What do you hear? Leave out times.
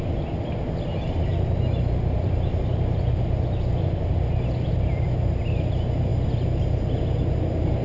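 Car engine running at low speed, a steady low hum and rumble heard from inside the cabin as the car idles and creeps forward in a queue.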